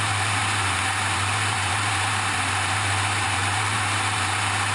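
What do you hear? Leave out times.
Light aircraft in flight, heard from a camera on the wing: a steady low drone of the engine and propeller under a constant rush of wind noise.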